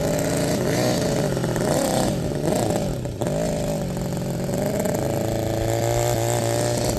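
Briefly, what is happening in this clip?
Toyan FS-L400BGC miniature water-cooled inline four-cylinder gasoline engine running in an RC 6x6 truck as it drives, its pitch rising and falling again and again as the throttle is opened and eased off.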